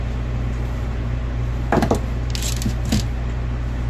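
A few small metallic clicks and ticks from orthodontic pliers and stainless-steel wire being handled as the wire is bent. The sharpest click comes about two seconds in and a smaller one about a second later, over a steady low hum.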